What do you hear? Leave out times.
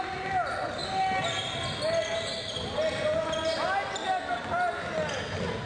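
Basketball being played on a gym's hardwood floor: many short, rising-and-falling sneaker squeaks and the thud of the ball being dribbled, with spectators' voices, all echoing in the hall.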